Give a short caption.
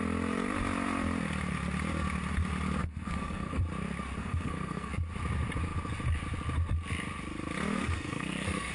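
Dirt bike engine heard from on board, revving up and down as the rider works the throttle.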